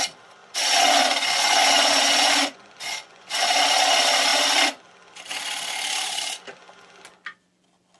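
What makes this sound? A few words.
wood lathe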